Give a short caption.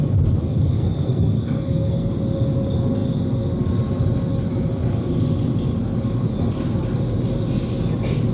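Underwater hydrophone recordings played over loudspeakers: a loud, dense, steady low rumble with a thin steady tone held above it and a few faint clicks higher up.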